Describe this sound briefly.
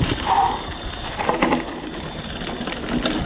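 Mountain bike being ridden over a rough trail: tyres crunching on stones and the bike rattling over the bumps, with a low rumble underneath.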